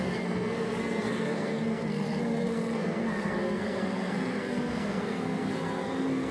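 Engines of several four-cylinder mini stock race cars running at speed together, several engine notes overlapping and holding fairly steady.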